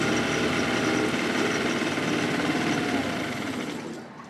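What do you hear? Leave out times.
Honda 15 hp four-stroke outboard running on a test tank with no propeller fitted, shifted into forward and reverse.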